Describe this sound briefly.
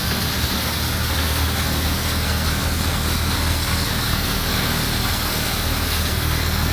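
Massey Ferguson 385 tractor's four-cylinder diesel running steadily under load, driving a threshing machine through its PTO shaft.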